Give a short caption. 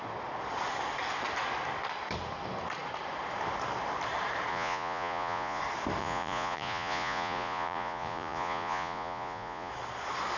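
Ice hockey play: skate blades scraping and carving on the ice in a steady hiss, with a few sharp clacks of sticks and puck.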